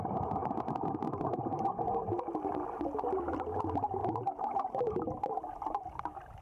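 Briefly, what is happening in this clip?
Muffled underwater sound from a submerged camera: water gurgling and moving around it.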